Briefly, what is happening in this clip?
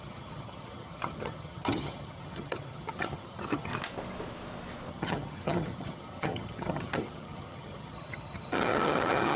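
Knocks and clatter of steel bowls and a blender jar being handled.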